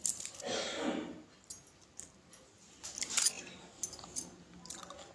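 Crisp fried, gram-flour-coated peanuts being broken apart by hand and dropped onto a steel plate: light crunchy cracks and small clinks against the metal, one cluster near the start and another about three seconds in.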